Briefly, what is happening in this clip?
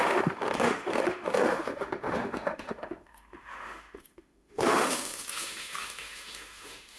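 A filled rubber balloon stress ball squeezed and kneaded in the hands, its rubber rubbing and crinkling in bursts.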